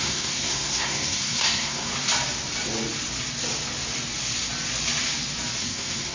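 Shrimp shells sizzling in hot olive oil in a frying pan, stirred with a spoon that scrapes the pan now and then. A brief louder sound comes near the end.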